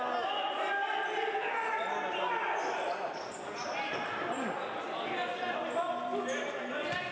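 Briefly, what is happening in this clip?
Futsal ball being kicked and bouncing on a wooden sports-hall floor, with players' shouts echoing through the hall.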